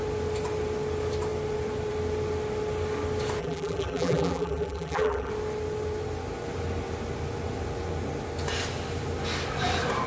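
Steady hum of a metal fabrication shop, with a steady tone that stops a little past halfway. Two sharp metal knocks come in the middle, and lighter clanks near the end, as stainless steel sheet is handled on the welding table.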